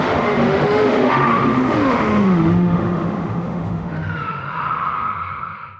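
Car engine running hard, its pitch dropping about two seconds in, then tires squealing for the last two seconds as the sound fades out.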